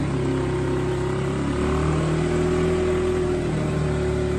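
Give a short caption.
Small ATV engine running with a rear wheel spinning freely.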